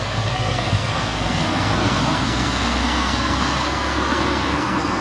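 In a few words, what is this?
traffic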